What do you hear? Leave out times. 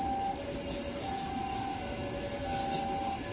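Train of empty flat wagons rolling past on the rails, a steady rumble of wheels and running gear. Over it a two-note warning signal keeps sounding.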